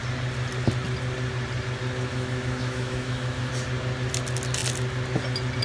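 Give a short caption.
A steady low electrical hum throughout, over which a milk carton crinkles and clicks as it is handled and milk is poured into a drinking glass.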